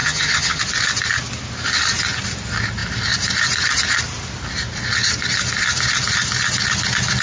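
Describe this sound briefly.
Wooden craft stick scraping around the inside of a mixing cup, stirring pink colorant into resin: a faint, quick, rhythmic scraping in three runs with short pauses.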